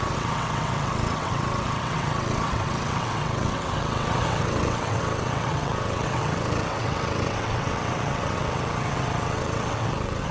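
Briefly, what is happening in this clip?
Portable gasoline generator engine running steadily at constant speed while being warmed up.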